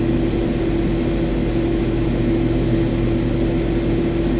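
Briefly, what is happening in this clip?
A steady background hum with a constant low tone and a faint hiss, unchanging throughout: room noise such as an appliance or fan running.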